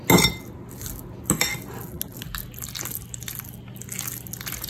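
Fork mixing crumbled feta cheese and eggs in a bowl: soft scraping and squishing, with two sharp clinks of the fork against the bowl, the louder about a third of a second in and another about one and a half seconds in.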